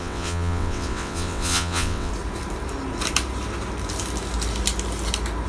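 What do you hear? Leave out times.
Room noise: a low steady rumble with scattered light clicks and rustles.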